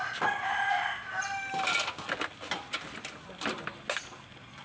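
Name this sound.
rooster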